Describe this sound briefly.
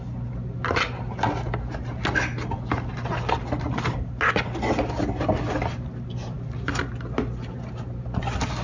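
Hands handling a corrugated cardboard shipping box: irregular scraping, rustling and knocks as the flaps are opened and pressed flat.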